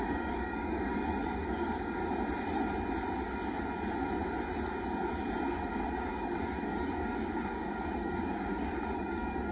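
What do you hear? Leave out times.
Loaded rock-train gondola cars rolling past on steel wheels: a steady, unbroken rumble of wheels on the rails.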